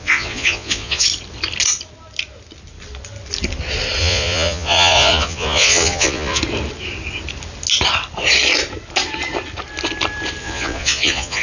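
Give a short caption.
Close-miked eating sounds.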